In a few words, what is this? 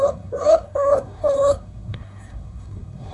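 dog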